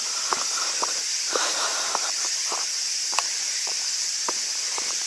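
Steady high-pitched insect chorus, with scattered soft clicks and ticks and one sharper click about halfway through.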